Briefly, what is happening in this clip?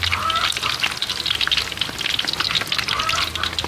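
Battered salmon fins deep-frying in a wok of hot oil: a continuous sizzle with fine crackling from the bubbling oil.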